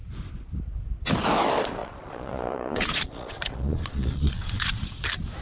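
A single shotgun shot about a second in, with a short rolling echo trailing after it, followed by several shorter sharp noises.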